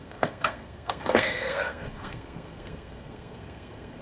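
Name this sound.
tower fan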